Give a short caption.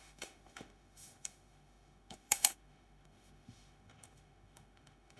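A few scattered sharp clicks and taps over a steady low hum.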